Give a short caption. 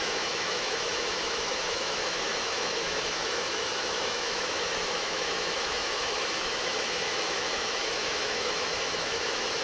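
Steady, loud rush of strong blown air, with a long T-shirt flapping in the air stream.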